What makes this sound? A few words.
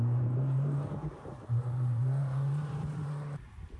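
car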